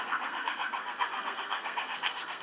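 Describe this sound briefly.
Sound-decoder steam chuffs from a double-headed pair of Bachmann/Model Rail USA tank locos fitted with Wheeltappers DCC sound, played through the models' small onboard speakers.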